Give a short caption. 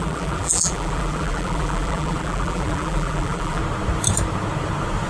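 Computer mouse clicks, a few spaced apart.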